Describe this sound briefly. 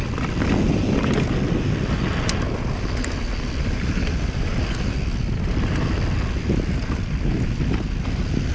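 Wind buffeting a camera microphone mounted on a Norco mountain bike, over a steady rumble of tyres rolling on a dirt trail. Now and then a sharp click or rattle comes from the bike.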